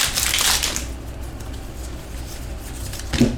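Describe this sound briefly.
Shiny foil trading-card pack wrappers being torn open and crinkled by hand, in several bursts of rustling.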